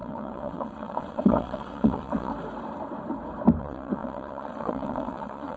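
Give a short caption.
Water rushing along the hull of a Sigma 8 metre racing yacht under sail, with frequent irregular sharp slaps of waves against the hull.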